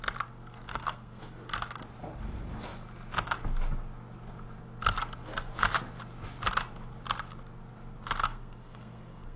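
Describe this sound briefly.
Fast typing on a Redragon Kumara K552 mechanical keyboard with lubed Outemu Red linear switches: rapid, irregular runs of key clicks and keycap clatter over a steady low hum.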